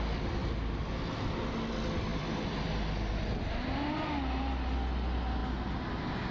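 Road traffic at a bus terminal: an articulated bus's engine running as it pulls across the junction, over a steady low rumble of traffic. About three and a half seconds in, an engine note rises and then falls away.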